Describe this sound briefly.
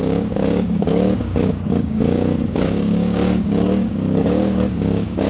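Polaris Scrambler sport ATV's parallel-twin engine under hard throttle, revs rising and falling continually with throttle and gear changes, while the machine clatters and knocks over bumps and roots.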